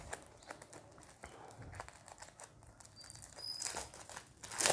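Clear plastic poly bags around comic books crinkling and crackling as they are handled, in faint scattered crackles with a louder crinkle near the end.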